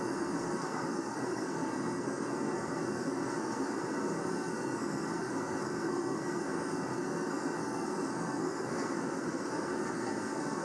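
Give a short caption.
Repeated hammer strikes on a cylinder sleeve, driving it down into the bore of a John Deere 4010 engine block during the overhaul.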